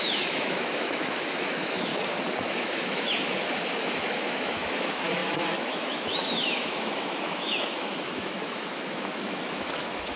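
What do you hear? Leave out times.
Steady rushing of a mountain stream.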